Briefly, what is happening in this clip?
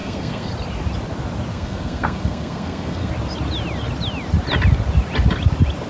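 Open-air ambience: a fluctuating low rumble of wind on the microphone.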